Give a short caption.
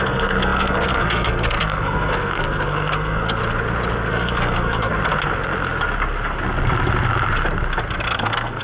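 Off-road vehicle's engine heard from inside the cab while it crawls over rough ground, its pitch rising and falling in steps as the throttle and gear change, with the body knocking and rattling over bumps.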